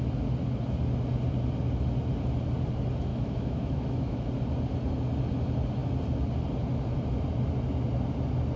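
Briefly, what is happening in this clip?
Steady drone of a jet airliner's engines and airflow heard inside the passenger cabin during the climb after takeoff, with a strong low hum under it.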